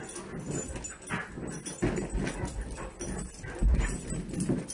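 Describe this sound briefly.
Two dogs play-wrestling on a mattress and blankets: short dog vocalizations among irregular thumps and scuffles of paws and bodies on the bedding.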